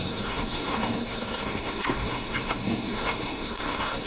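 Steady, high-pitched insect chorus trilling, with two faint sharp clicks about one and a half and three and a half seconds in.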